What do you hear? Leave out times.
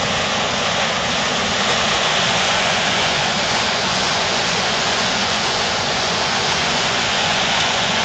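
Loud, steady rush of whitewater pouring over rocks in mountain river rapids and small cascades.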